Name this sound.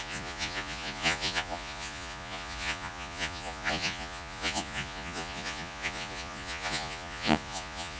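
clicks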